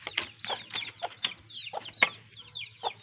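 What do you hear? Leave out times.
Desi chickens.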